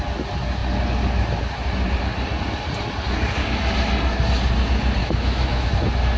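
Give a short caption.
Two GM-EMD diesel locomotives working in multiple, NOHAB-built CFL MY 1146 and 1807, running under power at the head of a cement train. Their two-stroke engines make a deep, steady drone that grows louder as they approach.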